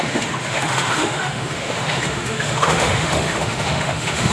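Floodwater sloshing and trickling, with small irregular splashes, as someone moves through it.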